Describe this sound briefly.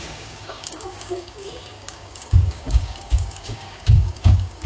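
Dollops of puff puff batter dropped by hand into a pot of hot oil, the oil sizzling as they go in.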